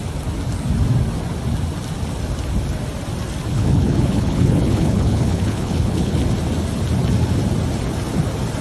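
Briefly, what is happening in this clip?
Torrential rain pouring down in a thunderstorm.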